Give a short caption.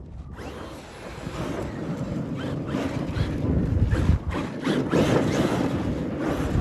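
Traxxas X-Maxx electric RC monster truck driving and sliding on loose dirt, its tyres churning and spraying dirt and its motor whining. The sound swells and fades as the truck speeds up and slides.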